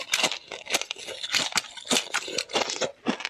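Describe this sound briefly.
Thin sheets of clear ice being bitten and chewed: a dense, continuous run of sharp crunches and crackles.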